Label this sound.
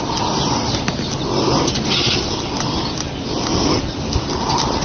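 animal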